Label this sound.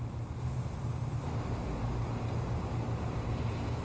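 traffic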